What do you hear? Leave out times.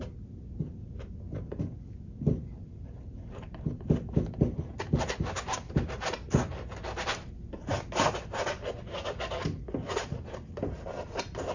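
Palette knife dragging thick oil paint across a canvas: short scraping strokes in runs, with brief pauses between them.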